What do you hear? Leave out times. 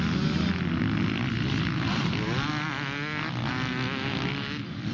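Several motocross bikes' engines racing, their pitch rising and falling over and over as the riders open and shut the throttle and change gear, many engines overlapping at once.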